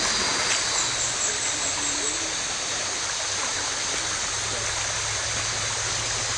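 Rainforest ambience: the steady rush of a small shallow river, with a steady high buzz above it and a short run of quick high chirps about half a second in.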